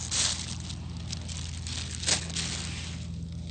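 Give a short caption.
Dry leaf litter and spiky sweet chestnut burrs crackling and crunching underfoot and in the hand as chestnuts are gathered.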